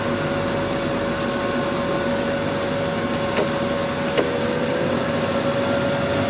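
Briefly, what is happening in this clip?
Tractor engine running steadily as heard inside the cab while it pushes a front snow plough blade, a constant drone with a steady whine. A few sharp clicks and knocks break in.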